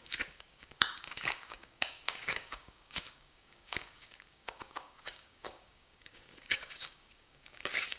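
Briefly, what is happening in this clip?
Foamy slime being squeezed by hand and pulled out of a flexible plastic compartment tray: irregular sticky crackling and squishing as it stretches and its air bubbles pop.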